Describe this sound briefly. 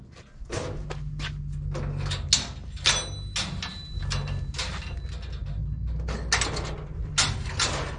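Metal clanks and rattles of a steel mesh bifold loading ramp being handled and unfolded from a pickup's rear carrier.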